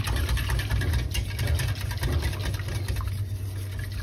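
Wire whisk stirring a thin milk-and-starch mixture in a metal saucepan: a quick, uneven run of light clicks and scrapes against the pan, over a steady low hum.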